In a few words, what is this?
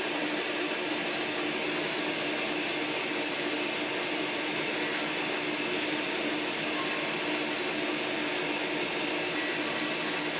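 table saw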